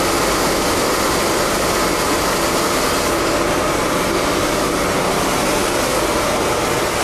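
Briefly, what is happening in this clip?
A steady, even rushing noise with no rhythm.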